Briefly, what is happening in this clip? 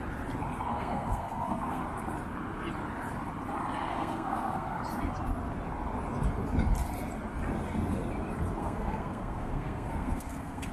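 City street ambience: road traffic passing, with the surging tyre and engine sound of cars going by, and voices of passers-by close to the microphone.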